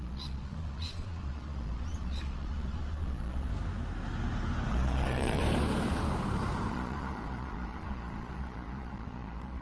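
A vehicle passes by on the road, its noise swelling to a peak about five to six seconds in and then fading, over a low steady rumble. A few short high chirps come in the first couple of seconds.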